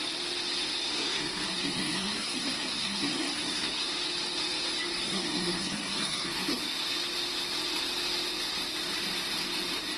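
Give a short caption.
Large band saw running steadily with a high-pitched hiss.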